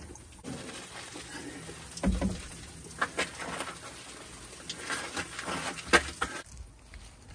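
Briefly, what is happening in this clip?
Handling noises as a plastic cartridge-filter housing is unscrewed from a well pump's supply line and pulled off: scattered knocks and clicks of plastic and fittings.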